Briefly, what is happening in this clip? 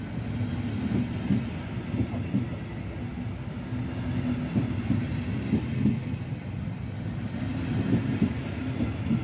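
n-Wagen passenger coaches rolling past as a train pulls out of the station, a steady rumble with wheels clacking over the rail joints.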